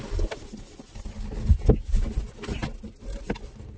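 Irregular rustling, scraping and knocks as a cloth is pushed by hand into a jet ski engine bay beneath the oil filter, with the heaviest knocks about one and a half seconds in.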